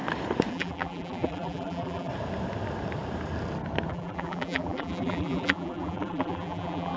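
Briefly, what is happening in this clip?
Steady outdoor background noise, a low rumble with a murmur over it, broken by a few scattered sharp clicks.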